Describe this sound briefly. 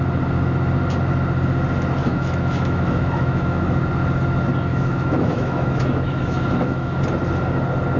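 Series 85 diesel express train running at speed, heard from inside the front cab: a steady low engine and drive hum with a thin high whine over it, and occasional light clicks from the wheels and track.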